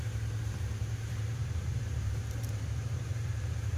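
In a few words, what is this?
rumble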